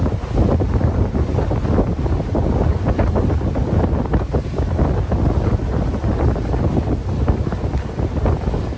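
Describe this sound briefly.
Loud wind buffeting the microphone aboard a small open speedboat running at speed, an even rushing noise with the boat moving over the water beneath it.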